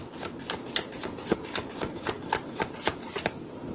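A deck of tarot cards being shuffled by hand: a faint, quick and uneven run of soft clicks as the cards riffle and slide against each other.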